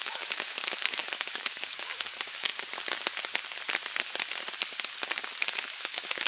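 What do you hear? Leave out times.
Steady rain falling on pond water and wet paving.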